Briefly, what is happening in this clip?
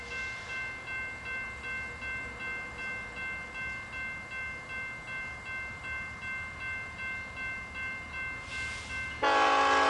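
Empty coal hopper cars rolling past with a steady rumble and rattle.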